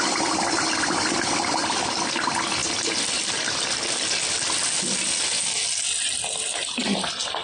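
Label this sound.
running water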